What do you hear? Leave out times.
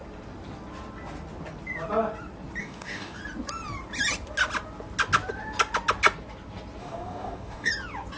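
Young Staffordshire bull terrier puppies whimpering and squeaking in short, high, rising-and-falling whines.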